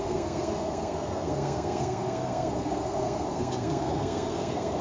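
Baggage carousel running with a steady mechanical noise and a few faint clicks.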